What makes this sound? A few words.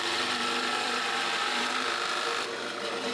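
drill press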